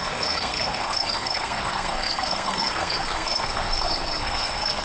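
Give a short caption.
Night insects.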